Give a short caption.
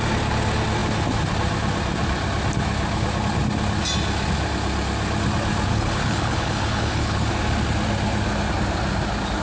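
JCB backhoe loader's diesel engine running steadily as it works the backhoe arm.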